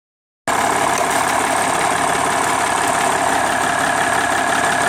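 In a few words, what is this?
diesel engine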